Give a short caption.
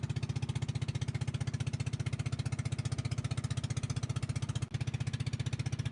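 Small boat's engine running steadily under way, a fast, even chugging beat.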